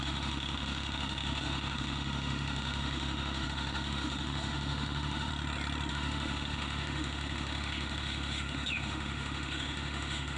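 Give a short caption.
Tractor diesel engine running steadily while working a rotavator, growing gradually quieter.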